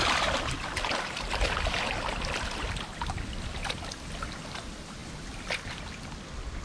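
Water splashing as a swimmer pushes off into the water and swims away. The loudest splashing comes at the start, then the strokes grow fainter.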